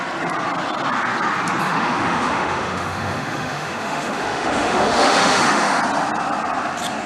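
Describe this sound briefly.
Road traffic: cars driving past on a bridge road over a steady rushing background.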